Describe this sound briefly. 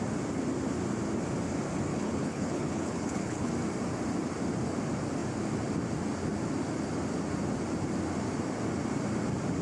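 Large overhead barn ventilation fans running: a loud, steady rushing noise.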